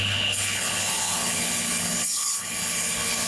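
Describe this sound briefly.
Table saw running with its blade tilted for a bevel, cutting along the edge of a narrow plywood strip. Over the steady motor hum.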